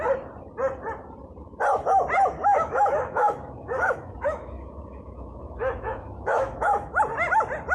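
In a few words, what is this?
dog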